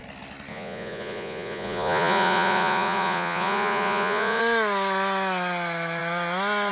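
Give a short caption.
A two-stroke chainsaw runs at full throttle while cutting into the trunk of a large tree. Its engine pitch sags over and over as the bar bogs down in the wood.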